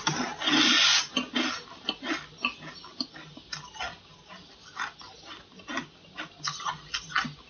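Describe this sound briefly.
Freezer frost being bitten and chewed close to the microphone: many crisp crackles and crunches.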